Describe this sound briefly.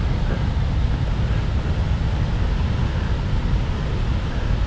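Steady rushing noise of a mountain waterfall, heaviest in the low end.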